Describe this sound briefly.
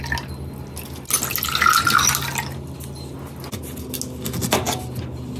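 Liquid poured into a glass tumbler in two short pours.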